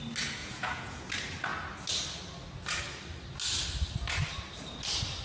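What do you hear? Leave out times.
Footsteps coming down stairs and walking across a bare tiled floor in an empty room.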